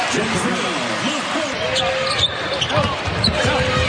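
Broadcast game sound from a basketball arena: crowd noise with a ball being dribbled on the hardwood court, and voices throughout.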